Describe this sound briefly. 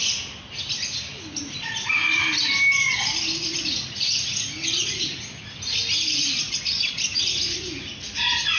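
Lovebirds chattering: continuous high twittering.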